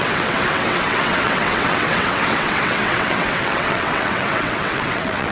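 Football stadium crowd making a loud, steady roar of many voices blended together.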